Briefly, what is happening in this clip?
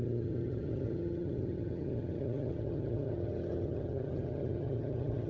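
Straight-piped sport bike engine running under way.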